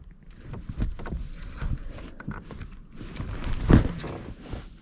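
Light knocks and clicks of fishing gear being handled aboard a kayak: rod and spinning reel being worked, with the loudest knock about four seconds in.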